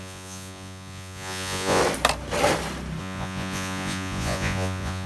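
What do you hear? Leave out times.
Rustling and handling noise as a cloth work mat is picked up and laid flat on a TV's metal chassis.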